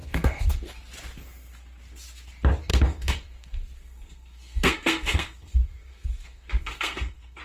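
Bunches of thuds and knocks as toy balls are thrown at a plastic bucket and land on a carpeted floor; at one point the bucket is knocked over.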